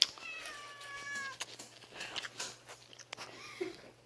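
A stray cat meowing once outside a window screen: a single faint drawn-out call that falls slightly in pitch, followed by a few light clicks.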